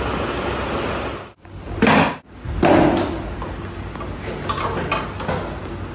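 Wooden apartment door being handled: a loud sharp knock about one and a half seconds in and a second knock a second later that dies away, then faint light clicks a couple of seconds after.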